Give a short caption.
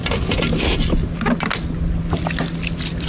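Raw crab pieces knocking and scraping in a metal pan as they are handled and the pan is shifted.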